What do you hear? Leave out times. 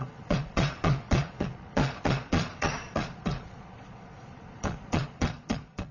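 Stone pestle (ulekan) pounding whole shallot and garlic cloves in a stone cobek mortar.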